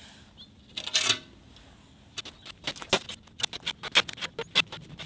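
Handling noise from glass panes being lifted off freshly poured concrete and set aside: a short scrape about half a second in, then a run of irregular light taps and clicks, several a second.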